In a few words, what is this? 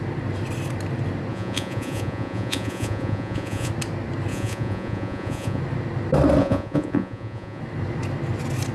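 vegetable peeler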